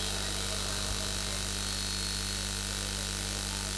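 A quiet pause holding only a low, steady electrical hum from the microphone and sound system, with a faint high whine over it and one small click about a second in.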